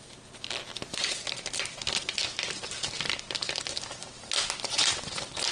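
Crinkling and rustling of a mail package's wrapping being handled and pulled at by hand to open it, in irregular crackles, with a few sharper, louder crackles about four and a half seconds in.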